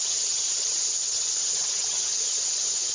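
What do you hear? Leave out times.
Steady high-pitched buzzing drone of an insect chorus, unchanging throughout.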